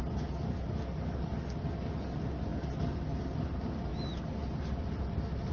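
Boat engine running steadily, a low rumble with a faint steady hum, heard from on board.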